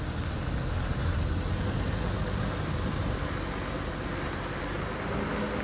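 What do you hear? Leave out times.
Safari game-drive vehicle's engine running at a low, steady rumble as it drives slowly forward along a sandy track.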